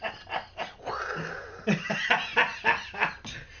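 People laughing hard, in a run of short bursts, with a breathy stretch about a second in.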